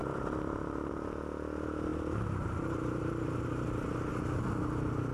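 Honda CB300's single-cylinder engine running steadily under way, heard from on the motorcycle. The engine note breaks off briefly about two seconds in, then picks up again.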